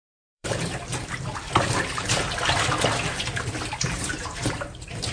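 Tap water pouring into a stainless steel bowl in a sink while hands swish and rinse a bunch of minari (water dropwort) stems, with lots of splashing. It starts suddenly just under a second in.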